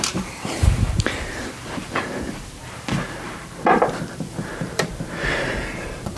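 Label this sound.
handling noise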